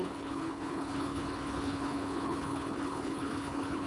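Induction cooktop running with a steady low hum under a faint hiss.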